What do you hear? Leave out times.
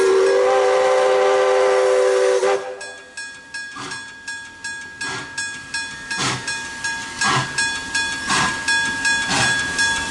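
Level-crossing bell ringing in a steady, even rhythm while steam locomotive K163 sounds its steam whistle.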